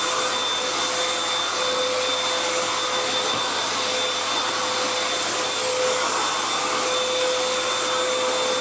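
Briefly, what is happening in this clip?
Beaumark TinyTurbo V600 (BM222) handheld vacuum cleaner running steadily as its brush sweeps spilled detergent powder off a hard tiled floor. Its small motor gives a constant whine over the rush of air.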